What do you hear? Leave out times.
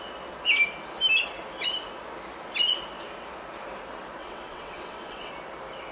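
A songbird calling: short, clear, slightly falling chirps in groups of three to five.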